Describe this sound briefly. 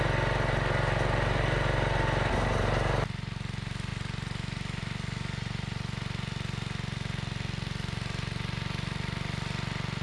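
Simplicity 2010 garden tractor's engine running steadily while it pulls a cultivator through dry soil.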